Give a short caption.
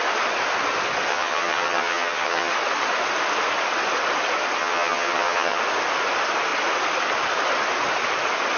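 Shallow river water flowing over a riffle, a steady, even rush.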